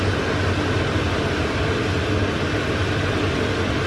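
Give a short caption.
Beef, onions and sauce simmering in an aluminium pan, a steady bubbling hiss over a low steady hum.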